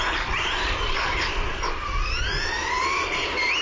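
XLF F11A 1/10 RC car's electric motor whining, its pitch sliding up and down as the car speeds up and slows. There is one long rising whine through the middle.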